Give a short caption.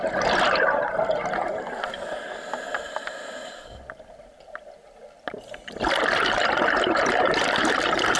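A scuba diver breathing through a regulator underwater.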